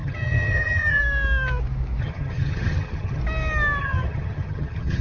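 A cat meowing three times, each call sliding down in pitch; the first is the longest, about a second and a half. Low thumps from the phone being handled sit underneath.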